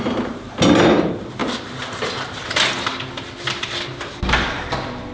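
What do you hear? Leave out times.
Objects being handled on a desk.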